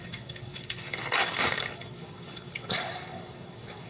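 Handling noise from small paper cards and a small clip worked by hand close to the microphone: a few sharp clicks and taps, the two loudest close together about one and a half seconds in.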